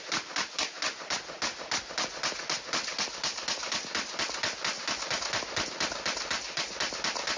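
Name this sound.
rifle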